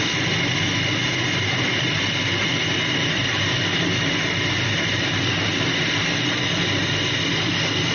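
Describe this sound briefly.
Small electric wood lathe running steadily with a hum and a steady high whine, while sandpaper is held against the spinning wooden bowl.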